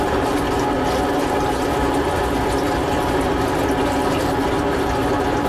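Distilled water pouring steadily into a large glass beaker, splashing as the beaker fills.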